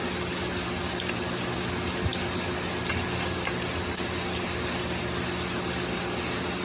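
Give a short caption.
A metal spoon clicking and scraping against a ceramic egg cup while balut is scooped out: scattered light clicks.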